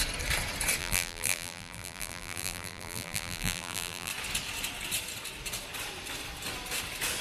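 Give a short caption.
Footsteps clicking on a hard tiled floor while walking, over a low rumble of handling noise.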